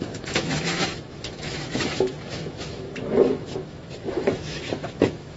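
Soft rustling and scattered light clicks of handling: hands moving the leg and the dressing materials against sheets and gloves.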